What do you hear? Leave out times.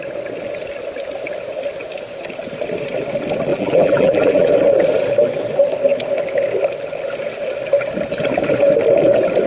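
Underwater sound of a scuba diver's regulator breathing.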